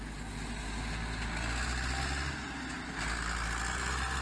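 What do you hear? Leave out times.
Farm tractors towing grain trailers passing close by on a paved road.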